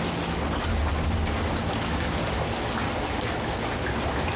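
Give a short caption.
Steady rain falling on a corrugated roof and a wet concrete yard, with water dripping from the eaves and many sharp drop ticks.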